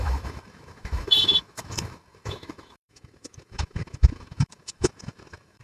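Irregular light taps and clicks with some rustling, from drawing and colouring tools and paper being handled on a bed, with a brief high squeak about one and a half seconds in.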